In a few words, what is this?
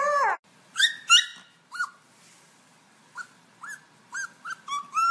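puppy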